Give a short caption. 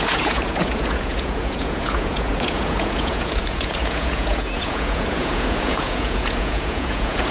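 River water sloshing and trickling, with scattered small splashes.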